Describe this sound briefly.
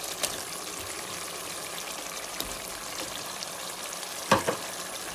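Spiced chicken sizzling in oil in a pot as potato chunks are stirred in with a wooden spatula.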